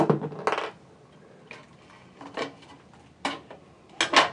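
Sharp metal clinks and scrapes from the metal rear cover of a Tektronix 7854 oscilloscope being worked loose and lifted off its frame. There are about half a dozen separate knocks spread over a few seconds, the loudest near the start and near the end.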